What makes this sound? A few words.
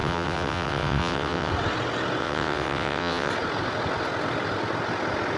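background noise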